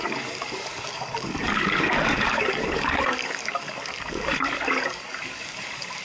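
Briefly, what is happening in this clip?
Underwater bubbling of a scuba diver exhaling through a regulator.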